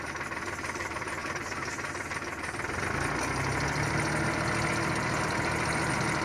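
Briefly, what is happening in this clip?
Tractor engine running steadily to drive its air compressor, with air hissing through the hose into a balloon as it is inflated.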